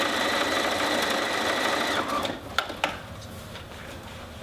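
Bernina electric sewing machine running steadily, top-stitching around a vinyl-laminated fabric strap, then stopping about two seconds in; a couple of short clicks follow.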